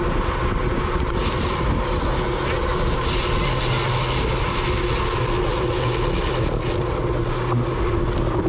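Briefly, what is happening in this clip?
Steady wind rush and riding noise on a GoPro mounted on a racing bicycle at speed, with brief stretches of brighter hiss.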